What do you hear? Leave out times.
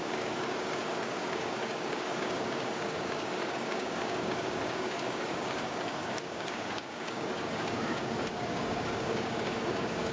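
RYOBI 758P eight-colour sheetfed offset press running: a loud, steady mechanical noise with a faint steady hum.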